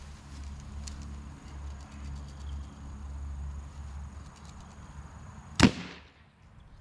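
Daisy Red Ryder lever-action BB gun firing one shot about six seconds in, a single sharp crack with a short tail. Before it, wind rumbles on the microphone and there is a click at the start.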